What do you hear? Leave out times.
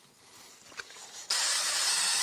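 Cordless drill spinning a stone cylinder hone inside a rusted, pitted small-block Chevy cylinder.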